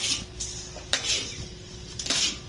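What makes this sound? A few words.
stirring pot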